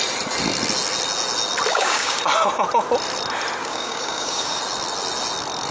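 Fishing reel being cranked to bring in a hooked largemouth bass, a steady fine whirr. A short wavering pitched sound comes about two and a half seconds in.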